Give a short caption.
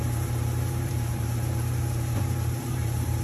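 Steady, loud roar of a hawker stall's gas wok burner at full flame: a low droning hum that does not change.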